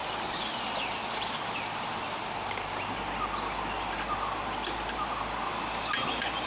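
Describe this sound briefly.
Steady rushing of a river, with a few sharp knocks and clicks now and then.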